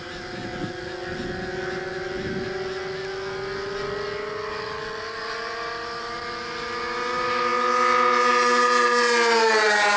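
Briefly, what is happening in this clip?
The two OS 46AX two-stroke glow engines of a twin-engine RC racing plane run at high revs in a fly-by. The engine note rises slowly in pitch and grows louder as the plane approaches.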